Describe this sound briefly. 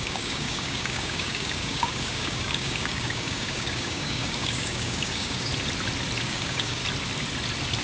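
Water running from a spout and splashing into a plastic trough as produce is washed by hand under it, a steady pouring sound. A couple of short knocks.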